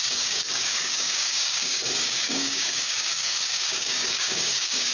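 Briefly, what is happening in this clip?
Bitter gourd, potato and tomato sizzling in hot oil in a steel kadai, stirred with a steel spoon that scrapes and knocks against the pan.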